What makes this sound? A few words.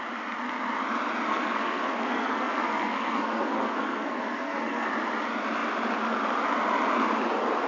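car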